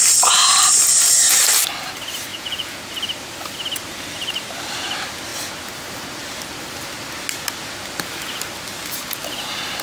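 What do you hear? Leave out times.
Loud, shrill drone of jungle insects, with a few short rustles and calls on top.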